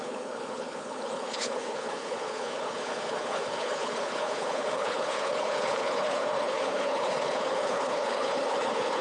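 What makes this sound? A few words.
outboard motor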